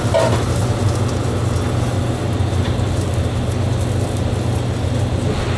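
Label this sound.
tongs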